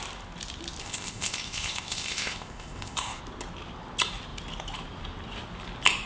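Crunching as a White Kinder Bueno wafer bar is bitten and chewed: a dense run of crisp crunches for about two and a half seconds, then a few separate sharp crunches, the loudest near the end.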